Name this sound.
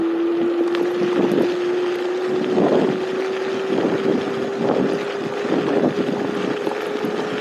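electric scooter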